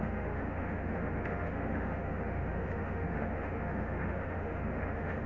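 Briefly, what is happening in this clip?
Gas stove burner running under a pot of simmering pechay: a steady rushing noise with a low rumble and faint scattered ticks.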